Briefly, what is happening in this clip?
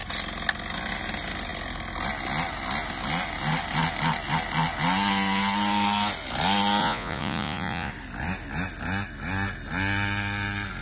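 Small engine of a mini motocross bike revving as it is ridden.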